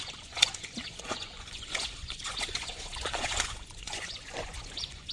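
Live fish flapping and splashing in a shallow net full of water as hands grab them out, giving a busy patter of small splashes and trickling water, with one sharper splash about half a second in.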